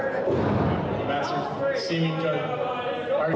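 Voices in a large hall, with a few thuds of wrestlers' bodies hitting the ring mat: one about half a second in and another near the end.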